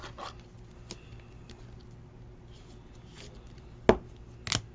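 Sports trading cards being handled: a faint rustle near the start, then about four seconds in a sharp knock and a second one half a second later as cards are set down on the stack on the table. A low steady hum sits underneath.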